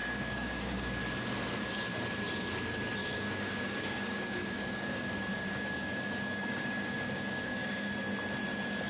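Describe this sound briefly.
Filtered rainwater rushing steadily through a PVC pipe and pouring down into a borewell casing, recharging the borewell. It is a continuous watery rush with a thin, steady high-pitched tone running through it.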